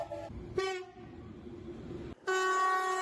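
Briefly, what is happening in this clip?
Russian locomotive horns over the rumble of passing trains: a few short horn toots and a held tone.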